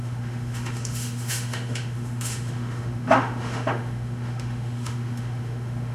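Marker writing on chart paper: short scratchy strokes, then a loud squeak of the marker tip about three seconds in and a shorter one about half a second later. A steady low hum runs underneath.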